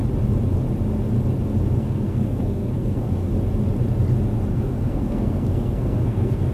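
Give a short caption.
Steady low rumble of a car's engine and tyres at highway speed, heard from inside the cabin.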